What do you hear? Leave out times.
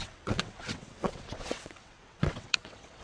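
Footsteps on loose, dry dirt, an uneven run of steps scuffing and crunching along the trench floor.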